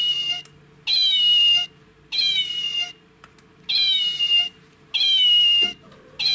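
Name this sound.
toy meow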